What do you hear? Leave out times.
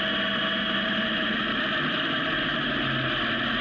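Honda CB750 motorcycle running at a steady cruise, a constant engine drone under heavy wind rush on the onboard camera's microphone.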